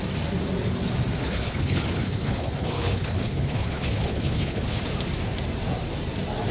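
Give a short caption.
Eggs, bacon and cabbage sizzling on a hot flat-top griddle: a steady frying hiss with scattered faint pops.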